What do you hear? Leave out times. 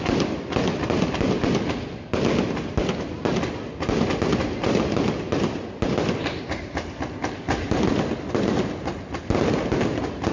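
Fireworks going off close by in a dense, unbroken barrage.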